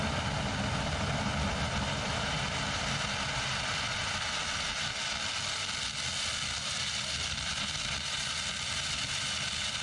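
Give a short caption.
Large leaf-blower-fed rocket casting burner firing steadily.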